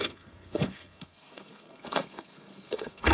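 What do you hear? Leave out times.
Chef's knife cutting on a wooden chopping board: scattered knocks and slicing strokes as raw chicken is cut into cubes.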